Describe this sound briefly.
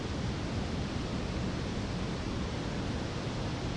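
Steady, loud rush of a mountain stream tumbling down rocky cascades beside the trail, an even noise with no breaks.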